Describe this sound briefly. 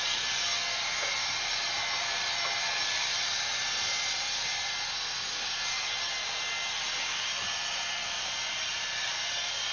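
Electric hair clippers running steadily, cutting through long hair close to the scalp.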